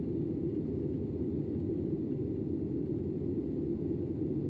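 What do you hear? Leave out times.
Steady cabin noise of a jet airliner in flight: a constant low rumble of engines and rushing air heard from a window seat.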